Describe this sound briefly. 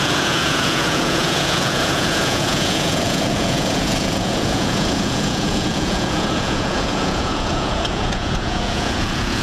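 Several Sodi rental go-karts' four-stroke engines running at racing speed as a pack passes, their engine notes rising and falling with throttle through the corners.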